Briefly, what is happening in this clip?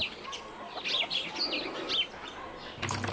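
Birds chirping and chicken-like clucking calls over many scattered small clicks, with a low hum that comes and goes.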